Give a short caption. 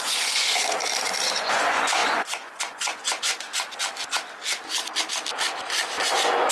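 A kitchen knife cutting a green onion on a wooden cutting board. First comes a scraping slice along the stalk.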